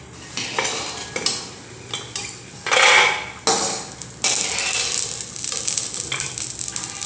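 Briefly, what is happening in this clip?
A stainless steel slotted spoon scrapes and clinks against a wok while stirring and scooping out tapioca pearls (sabudana) frying in oil, over a soft sizzle. Three louder scrapes stand out.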